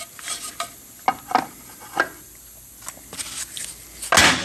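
Light clicks and taps as the black plastic top half is set onto the Mohawk closing wheel's plastic and steel body, then one loud knock near the end.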